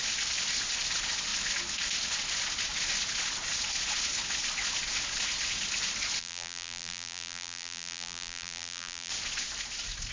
Rain coming down from roof
Recorded from a window of a farmhouse. You hear the heavy rain coming down in the garden, water dripping from the roof.
Recorded in Gasel, Switzerland.